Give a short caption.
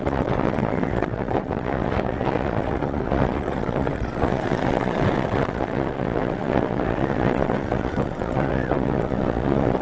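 Yamaha Wildstar V-twin cruiser running steadily at road speed, with heavy wind buffeting on the handlebar-mounted microphone.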